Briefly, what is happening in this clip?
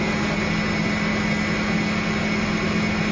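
Steady drone of an aircraft engine, a constant low hum with a high whine over it that does not change in pitch or level.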